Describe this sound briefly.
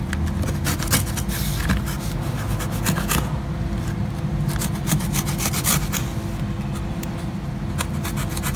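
Utility-knife blade slitting packing tape and scraping along the seams of a cardboard box, heard as irregular scratches and small clicks.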